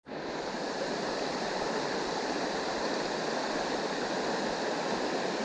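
Steady rushing of creek water running over rocks, an even wash of noise with no breaks.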